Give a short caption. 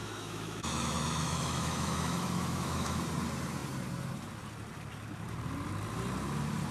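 Compact farm tractor engine running steadily as it tills a flooded rice paddy, its pitch dipping and rising several times with the load.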